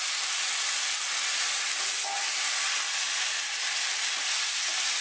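Raw chicken pieces, just added, sizzling steadily in hot oil with onion, tomato and ginger-garlic paste: an even hiss.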